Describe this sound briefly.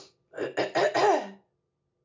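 A woman takes a quick breath.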